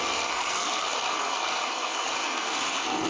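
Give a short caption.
Steam locomotive 44837, an LMS Black Five, starting away with its train: a loud steady hiss of steam.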